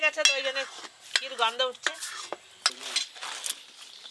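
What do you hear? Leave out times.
Soaked rice grains being scooped and rubbed by hand on a cloth, making soft rustles and small clicks.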